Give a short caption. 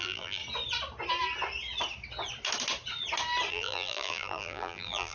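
Poultry peeping in a steady chorus of short, high falling chirps.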